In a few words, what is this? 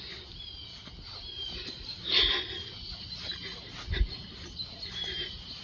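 birds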